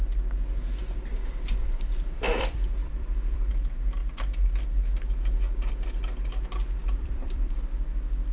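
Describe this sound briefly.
Scattered small clicks and taps of a screwdriver and fingers on a graphics card as screws are driven into the plastic fan shroud, over a steady low hum.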